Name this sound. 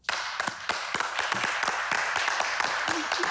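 audience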